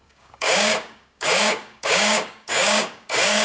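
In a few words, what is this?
electric motor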